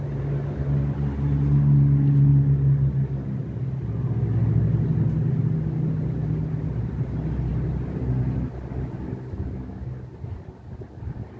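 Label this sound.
vehicle engine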